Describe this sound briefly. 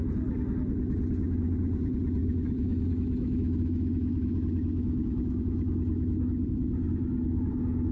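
Engine on a wooden fishing boat running steadily at an even speed, a constant low drone with a steady hum.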